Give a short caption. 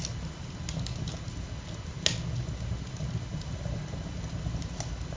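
Wood embers in a fireplace crackling faintly, with a few sharp pops.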